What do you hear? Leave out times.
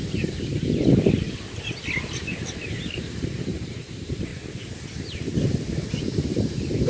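Gusty wind rumbling on the microphone, with faint bird chirps.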